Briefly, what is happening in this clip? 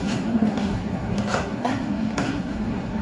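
Spoons and chopsticks clinking and scraping against ceramic bowls and plates during a meal, in scattered sharp clicks.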